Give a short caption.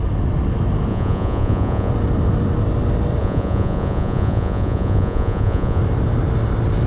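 Motorbike engine running steadily at riding speed, with wind and road rush on the camera's microphone.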